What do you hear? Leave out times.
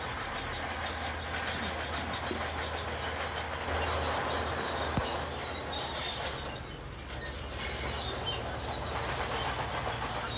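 Heavy diesel construction machinery running with a steady low drone, with high-pitched metallic squeals coming and going over it and a few short knocks.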